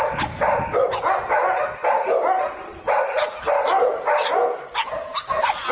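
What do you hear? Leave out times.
Dogs barking in a rapid, continuous string of short calls.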